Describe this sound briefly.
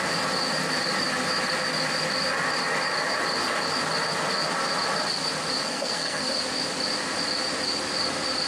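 Crickets trilling steadily in a high, pulsing chirr. Under it.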